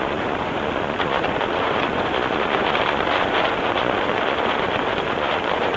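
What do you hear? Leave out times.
Steady wind rushing over the camera microphone as the tandem paraglider flies through the air.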